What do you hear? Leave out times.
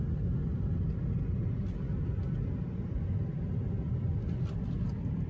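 Cab noise of a GMC truck driving slowly through a turn: a steady low rumble from the engine and tyres, heard from inside the cab.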